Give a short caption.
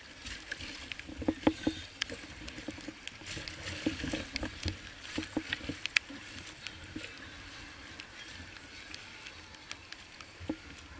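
Choppy sea waves slapping and splashing against a kayak's hull, with sharp irregular knocks and thumps coming in clusters.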